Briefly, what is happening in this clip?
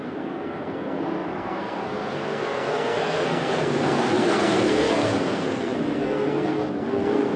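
A pack of street stock race cars running on a dirt oval, their engines revving up and down as they come past.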